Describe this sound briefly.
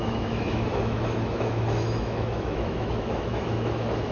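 Alstom R160A-1 subway train entering an underground station and running past along the platform: a loud, steady rumble of wheels on the rails over a low hum.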